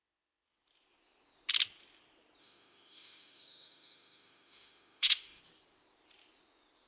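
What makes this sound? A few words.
woodpecker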